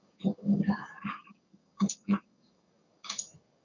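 Short, broken fragments of a person's voice, murmured half-words, with a couple of brief clicks about two and three seconds in.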